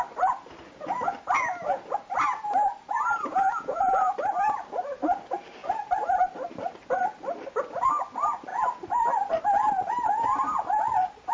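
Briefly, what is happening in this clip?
Two-week-old German shepherd puppies whimpering and squeaking while nursing, many short, high calls overlapping each other.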